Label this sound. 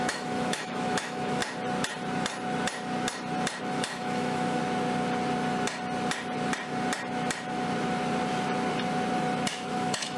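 hammer on anvil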